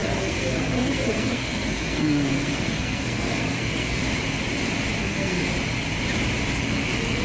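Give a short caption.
Steady mechanical hum and noise, with faint voices in the background.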